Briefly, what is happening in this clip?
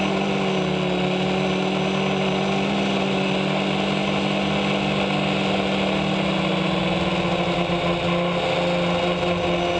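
F450 quadcopter's four motors and propellers running in flight, heard from the camera mounted on the frame: a loud, steady drone made of several tones that drift slightly up and down in pitch as the motors adjust their speed.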